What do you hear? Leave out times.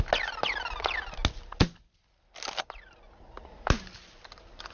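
12-gauge shotgun shots at a dove hunt.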